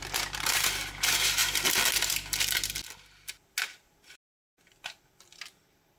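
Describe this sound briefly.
Parchment paper rustling and crinkling in two bursts.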